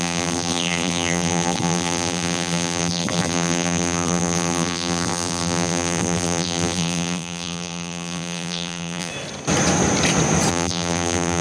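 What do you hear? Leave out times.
Steady high-pitched insect trill over quiet outdoor ambience, with scattered faint clicks and a few brief chirps.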